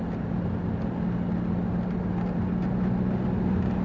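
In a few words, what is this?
machine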